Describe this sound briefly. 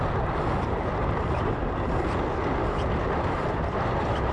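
Ice-fishing sled dragged by tow ropes over snow-covered lake ice, close-up.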